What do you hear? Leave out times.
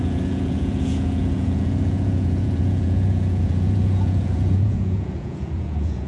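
A 2800 Class diesel multiple unit, heard from inside the carriage, running along the line: its diesel engine drones steadily together with running noise.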